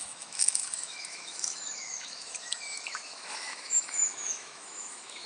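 Small birds chirping and calling over soft outdoor hiss, with a few brief splashing and handling noises in the first second.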